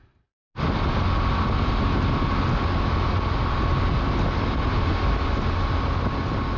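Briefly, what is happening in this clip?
Motorcycle engine running on the road, with wind noise on the microphone.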